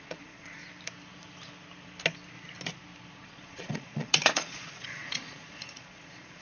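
Light metallic clicks and clinks of a screwdriver against the metal parts of a sewing machine during work on the feed-dog adjustment screw. The clicks are scattered, with a quick cluster of louder clinks about four seconds in, over a steady low hum.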